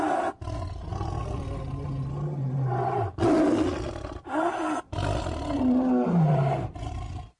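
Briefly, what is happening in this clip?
Tigers roaring, a long series of loud roars one after another with short breaks between them.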